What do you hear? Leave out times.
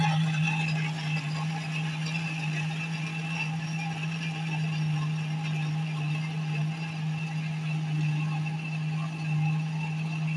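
Kenwood countertop blender motor switched on and running at a steady pitch, blending carrots, ginger and water into juice.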